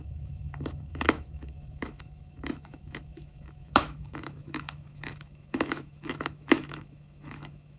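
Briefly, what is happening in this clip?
Close-miked biting and crunchy chewing of a hard, pale chalky bar moulded like a chocolate bar.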